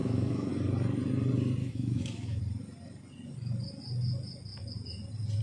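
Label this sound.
cricket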